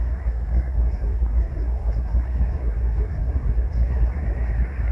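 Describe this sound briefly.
Outdoor ambience at a railroad crossing: a steady low rumble.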